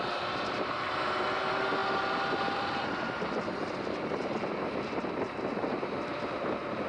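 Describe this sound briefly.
Electric bike motor whining at speed, its pitch drifting slowly up and down as the speed changes. Steady rushing wind and tyre noise run under it.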